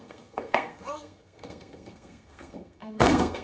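Handling noise as a piano accordion is taken off: scattered knocks and clatter with brief voice sounds, then a loud half-second rush of noise about three seconds in.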